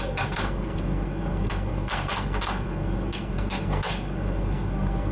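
Backlight-tester probe tips clicking and tapping against the LED strips and metal back panel of an opened LED TV while the LEDs are tested: about ten short, sharp clicks in irregular clusters, the loudest about four seconds in, after which they stop.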